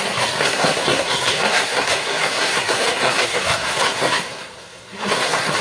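A large plastic bottle of liquid with herbs being shaken by hand, the contents sloshing against the plastic in a steady run of rattly splashing, broken by a short pause about four and a half seconds in before it resumes.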